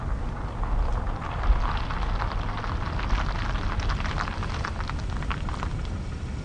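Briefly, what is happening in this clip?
Toyota SUV driving up and pulling to a stop on an asphalt road. Its tyre noise.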